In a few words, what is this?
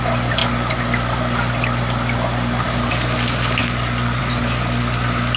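aquarium bubbles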